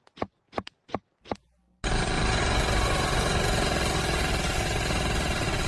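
A quick run of short, evenly spaced beats, about five a second, stops after a second and a half. After a brief pause, a sudden loud, harsh, distorted blast of noise comes in and holds steady for about five seconds before cutting off abruptly.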